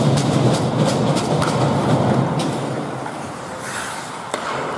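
Ice hockey play: skate blades scraping the ice under a dense rumble, with sharp clacks of sticks and puck scattered through. The noise is louder for the first half and then drops.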